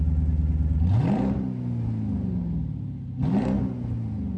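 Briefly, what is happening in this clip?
Jeep Grand Cherokee exhaust through an aftermarket MagnaFlow muffler.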